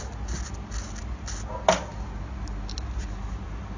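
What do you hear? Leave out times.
Felt-tip marker rubbing along the edge of a tiny paper licence plate: a run of short, faint scratchy strokes.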